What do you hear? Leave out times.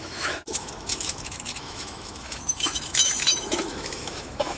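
A bunch of keys jangling and clinking in hand, in several bursts, with the sound cutting off abruptly a few times.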